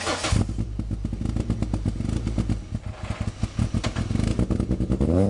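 Peugeot 207 S2000 rally car's two-litre naturally aspirated four-cylinder engine running with a rough, uneven beat and a loud bang about half a second in. From about five seconds it is held at raised revs that rise and fall in waves.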